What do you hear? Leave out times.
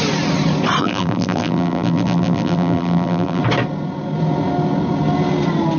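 Dremel rotary tool motor with a flex-shaft handpiece running at speed, with a couple of short knocks.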